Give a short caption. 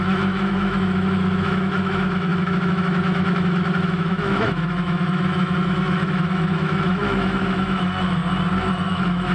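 DMZ AIMQ II drone's electric motors and propellers in flight, a steady pitched hum.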